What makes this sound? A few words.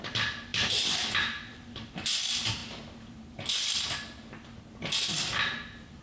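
ratchet wrench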